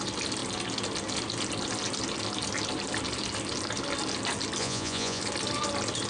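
Pabda fish in mustard gravy simmering in an iron kadai on a low gas flame: a steady, faint sizzle with small crackles and pops.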